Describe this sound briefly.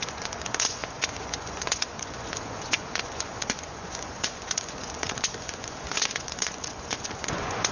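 Wood campfire crackling and popping.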